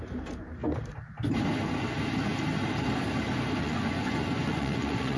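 Samsung front-loading washing machine running mid-cycle: wet laundry tumbling and sloshing in the drum, then, about a second in, a steady, even running sound from the machine sets in and holds.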